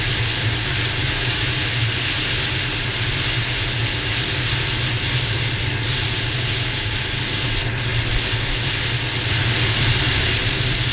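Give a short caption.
Dual-sport motorcycle running at speed on a gravel road: a steady engine drone mixed with mechanical rattling and road noise.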